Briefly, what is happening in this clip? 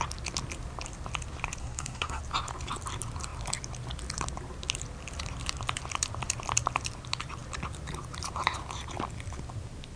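A cat eating from a bowl: steady chewing, with many quick small clicks and crunches.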